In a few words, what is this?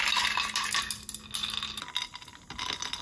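glass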